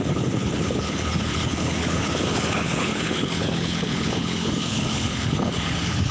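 Small motorbike engine running steadily while riding along, with road noise.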